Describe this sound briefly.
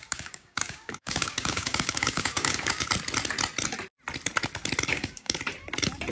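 Paintball markers firing in rapid strings of sharp pops, several guns at once.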